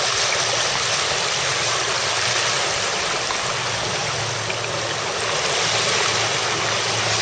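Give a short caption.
Steady rushing noise of wind and water, even throughout, with no distinct events.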